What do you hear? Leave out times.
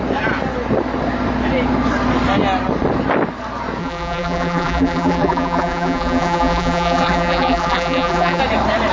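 People talking on a ship's deck over the steady hum of the ship's machinery.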